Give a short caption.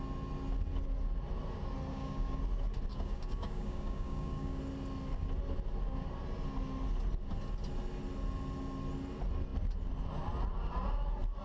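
Caterpillar 316E excavator's diesel engine running at full throttle in economy mode, heard from inside the closed cab, a steady drone that swells and eases a little as the bucket digs.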